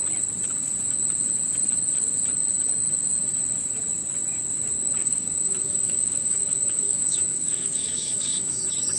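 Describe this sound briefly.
Steady high-pitched insect trilling, like a cricket.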